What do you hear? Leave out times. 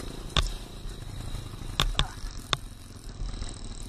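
A motorcycle running low and rough under irregular knocks.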